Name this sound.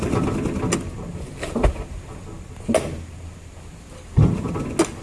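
fruit loading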